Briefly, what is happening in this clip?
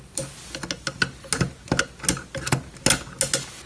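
Phillips screwdriver backing the screw out of a metal faucet handle: a run of small irregular metallic clicks and scrapes.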